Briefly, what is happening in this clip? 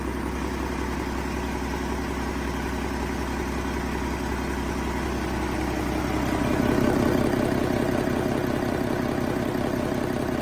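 2019 PACCAR MX13 12.9-litre inline-six diesel engine idling steadily on an engine stand, out of the truck.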